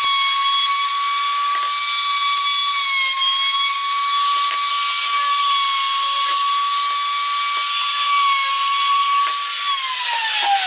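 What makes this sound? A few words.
router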